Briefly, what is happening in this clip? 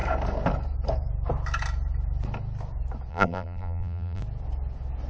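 Clicks and knocks of a car radiator assembly being worked loose in the engine bay, over a steady low hum.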